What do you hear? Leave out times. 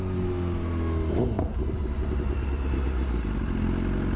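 BMW S1000RR inline-four sport bike engine being ridden.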